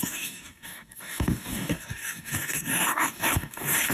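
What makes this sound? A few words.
paper pages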